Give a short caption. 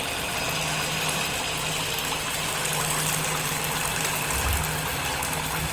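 Malpua batter deep-frying in hot oil in an aluminium kadhai.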